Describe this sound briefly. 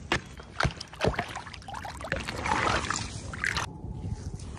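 A hatchet chopping through lake ice.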